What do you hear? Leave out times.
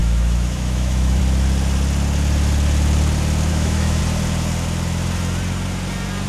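Recorded Volkswagen Beetle air-cooled flat-four engine idling steadily, played by the 1:4 scale model engine's built-in sound module.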